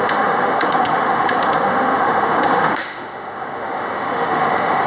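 Light clicks of an oscilloscope's front-panel push buttons being pressed, several in the first two seconds, then a sharper click about three seconds in, over a steady background hum.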